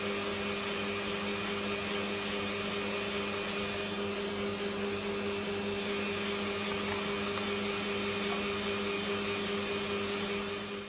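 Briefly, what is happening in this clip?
An electric kitchen appliance runs with a steady, even hum.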